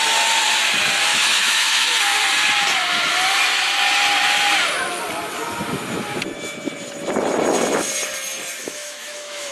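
Electric ducted fans of a large scale trijet airliner model running on the ground: a loud rushing hiss with a steady, slightly wavering whine. About four and a half seconds in it cuts to a fainter ducted-fan jet in flight, a steady whine with a short rush of noise near eight seconds.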